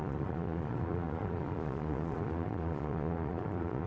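Steady road and engine noise of a moving car, heard from inside the cabin, with one brief thump right at the start.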